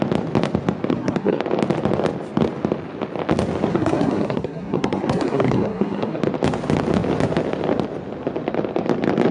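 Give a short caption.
Starmine fireworks barrage: aerial shells bursting in a rapid, unbroken stream of bangs and pops with echoes between them.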